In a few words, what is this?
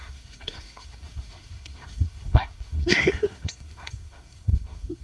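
dog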